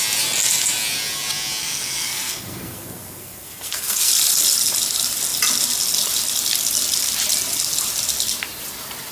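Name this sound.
electric razor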